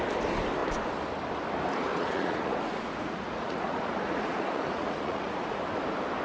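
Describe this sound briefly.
Steady rush of a shallow river running over rocks and riffles, with a few brief clicks.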